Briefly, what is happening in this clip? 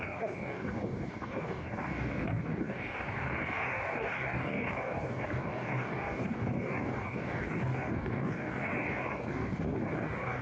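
Wind blowing across the microphone and choppy waves splashing irregularly against a sit-on-top fishing kayak's hull as it moves through rough water.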